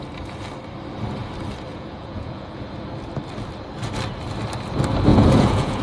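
Hurricane wind and rain blowing steadily, with a louder gust swelling up about four and a half seconds in and easing off.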